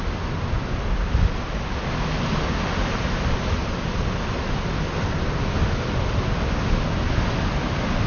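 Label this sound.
ocean surf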